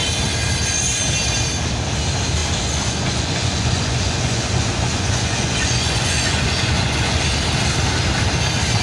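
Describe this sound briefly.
Freight train behind a VL11 electric locomotive rolling steadily past: a continuous rumble of wagon wheels on the rails, with faint high wheel squeals at times.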